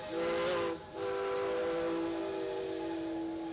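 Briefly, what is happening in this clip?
Steam locomotive's three-chime whistle: a fading note.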